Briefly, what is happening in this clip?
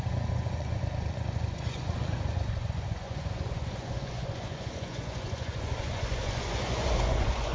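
Motor traffic passing close by: small motorcycle and scooter engines running.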